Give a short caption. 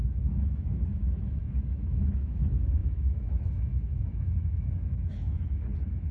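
Steady low rumble of a vehicle in motion, with a few faint clicks and knocks.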